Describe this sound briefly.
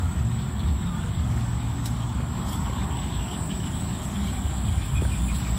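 Wind buffeting the microphone, with insects chirping throughout: a thin, steady high trill over faint rapid chirps.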